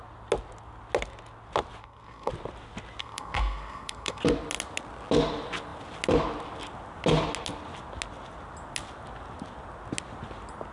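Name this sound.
stone knocking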